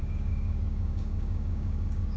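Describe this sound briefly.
Diesel engine of an ADL Enviro 400 double-decker bus heard from inside the passenger saloon: idling steadily at a stop.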